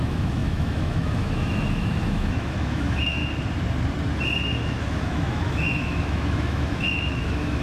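Large truck reversing with its diesel engine running as a steady low rumble, and a short high-pitched reversing beep repeating about once a second from about one and a half seconds in.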